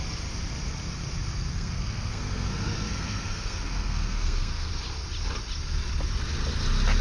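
Toyota Calya's engine running under load as the car climbs the bend toward the camera, a low steady hum that grows louder near the end. The car lacks power on the climb, which is said to be an injection problem.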